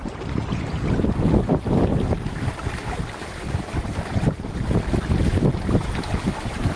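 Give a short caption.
Wind buffeting the microphone and water rushing along the hulls of a sailing trimaran kayak under way.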